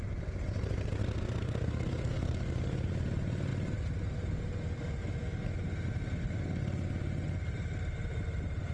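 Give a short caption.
Harley-Davidson Shovelhead V-twin engine running steadily as the motorcycle cruises along the road, heard from the handlebars.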